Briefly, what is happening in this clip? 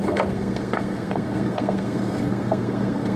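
Scattered metallic clicks and knocks of hand tools and parts as a part is refitted on a small engine by hand.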